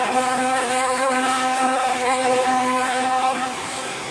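Steam whistle of Baldwin 0-6-0 locomotive No. 58 blowing one long, steady note over hissing steam; the whistle stops about four seconds in.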